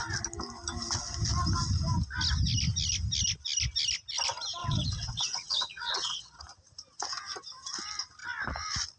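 Birds calling: a quick run of short, high, falling chirps about two to four seconds in, with other calls scattered through. A low rumble runs underneath for a couple of seconds, and there are a few sharp clicks.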